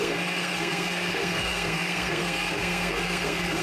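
Geeetech MeCreator 2 3D printer at work: its stepper motors buzz in short tones that shift in pitch as the print head moves, over the steady whir of the cooling fan.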